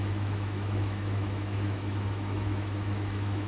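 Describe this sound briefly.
A steady low electrical hum with a constant hiss, as from a fan or appliance running, loudest throughout. Faint light scratches of a pencil drawing on paper sit over it.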